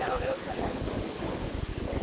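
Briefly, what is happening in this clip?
Cascade Geyser erupting: a steady rush of water and steam.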